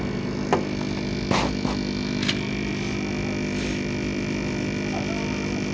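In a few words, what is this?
hum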